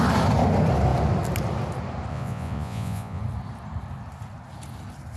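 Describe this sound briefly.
Road traffic.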